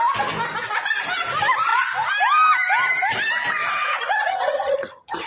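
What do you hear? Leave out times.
Rapid, high-pitched laughter.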